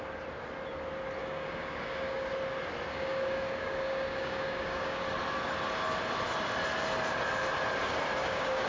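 Container freight train passing on the line, its rolling rumble growing steadily louder as the locomotive and wagons come by, with a steady tone held over the noise.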